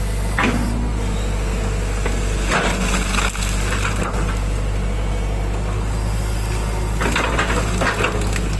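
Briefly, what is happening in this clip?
Hydraulic excavator's diesel engine running steadily, with several bursts of crackling and snapping as the bucket pushes through palm fronds and undergrowth.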